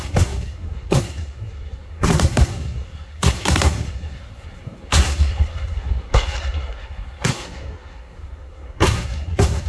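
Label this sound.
fireworks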